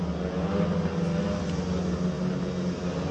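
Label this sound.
speedway motorcycle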